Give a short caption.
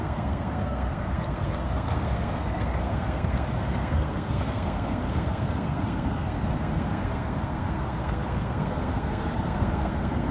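Steady low rumble of a bicycle riding along a rough park path: wind buffeting the microphone mixed with tyre noise on the pavement.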